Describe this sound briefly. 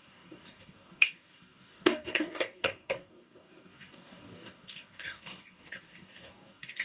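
Eggs being cracked against the rim of a bowl.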